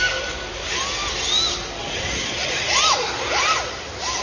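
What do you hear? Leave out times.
Several electric RC drift cars running together, their motors whining up and down in pitch over and over as they are throttled on and off through the drifts, with brief hisses of tyres sliding on a smooth concrete floor.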